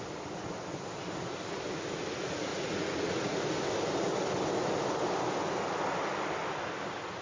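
Heavy surf breaking and washing up a sandy beach: a steady rush of surf that swells louder about halfway through, then eases off.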